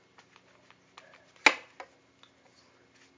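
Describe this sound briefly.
Small clicks and taps of makeup items being handled.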